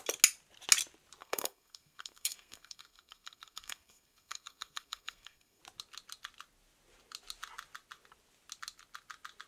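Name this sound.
toy hair dryer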